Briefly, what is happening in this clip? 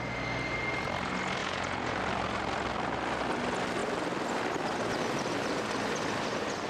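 Mil Mi-24P attack helicopter flying in.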